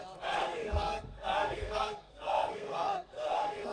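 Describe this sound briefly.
A man shouting religious slogans, with a crowd of men shouting back in unison.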